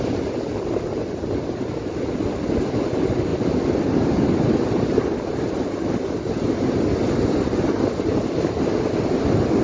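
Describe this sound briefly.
Ocean surf breaking on a beach.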